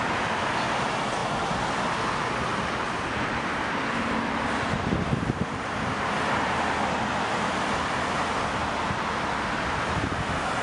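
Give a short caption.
Road traffic.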